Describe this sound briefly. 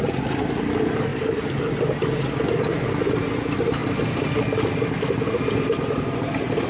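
Wooden hand churner spun back and forth between the palms in a steel pot of sattu drink, churning the liquid with a rapid, steady sloshing.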